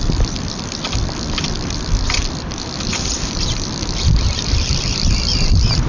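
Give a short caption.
Fly reel clicking steadily as line is wound in on a hooked trout.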